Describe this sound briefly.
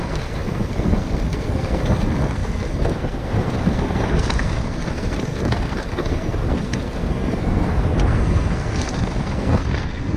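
Wind rushing over an action camera's microphone as a mountain bike rolls fast along a dirt trail, with tyre noise on the loose surface. A few knocks and rattles come from the bike over bumps.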